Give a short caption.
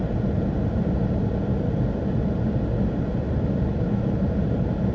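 Steady low cabin noise of a Pontiac Grand Prix idling at a standstill, heard from inside the car.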